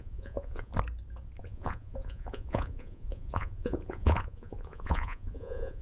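A person gulping a drink from a cup, close to the microphone: a quick run of wet swallows and mouth clicks, two or three a second.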